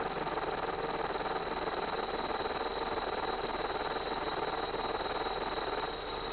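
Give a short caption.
Noisy ambient drone from an effects-pedal feedback loop built around an EarthQuaker Devices Data Corrupter with reverb and delay pedals: a dense, hissy wash with a steady high tone over layered held tones.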